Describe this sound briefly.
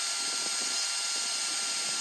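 Car-wash station vacuum cleaner running, a steady high-pitched whine and rush of air through the suction hose as it cleans dust out of a car.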